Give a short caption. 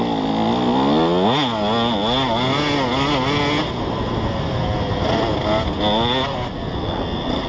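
KTM 150 SX two-stroke single-cylinder dirt bike engine under way, revving up and falling back over and over as the throttle is worked.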